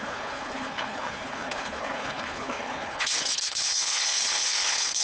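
Arc welder striking up about two and a half seconds in and then crackling and sizzling steadily as it lays a bead on steel.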